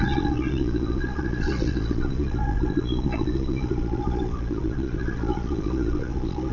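Low, steady rumble of ship engines across the water, from the departing Panamax bulk carrier and the small boat running alongside it, with faint higher tones coming and going.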